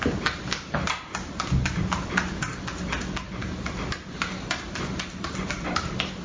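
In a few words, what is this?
sausage pricking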